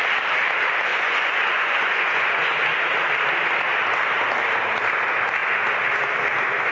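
Audience applauding steadily, a dense, even clapping that neither builds nor fades.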